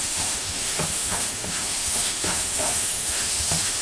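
Grated-carrot halwa sizzling in ghee in a non-stick pan as a wooden spatula stirs and scrapes through it: a steady high hiss with repeated soft scraping strokes.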